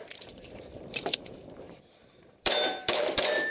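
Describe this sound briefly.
Pistol firing in quick strings and pairs of shots, in several bursts with short pauses between as the shooter moves.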